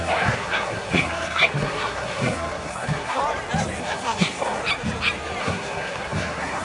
Praça do Papa, Belo Horizonte - Demonstration in Brazil to preserve the Amazonian forest
In Belo Horizonte at "Praza do Papa" on last Sunday, people doing a demonstration to preserve the forest. Voices of the crowd, somebody talking on microphone and some drums on the left.
Recorded with an ORTF setup Schoeps CCM4x2
On a MixPre6 Sound Devices
Sound Ref: BR-190825-02
GPS: -19.955654, -43.914702
25 August 2019, 11:30